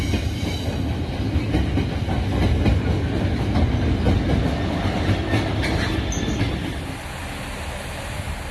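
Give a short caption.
Class 66 diesel freight locomotive passing at low speed with a train of tank wagons: engine running under a heavy rumble of wagon wheels on the rails.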